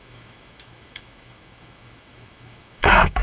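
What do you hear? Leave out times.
Camera being handled.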